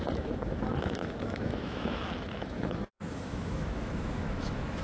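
Fireworks and firecrackers going off: several sharp bangs and crackles over the first three seconds. A little after three seconds the sound cuts off abruptly and gives way to a steady background noise with no bangs.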